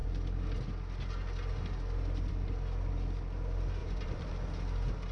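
Massey Ferguson 390 tractor's four-cylinder diesel engine running steadily under load, pulling disc harrows through ploughed ground.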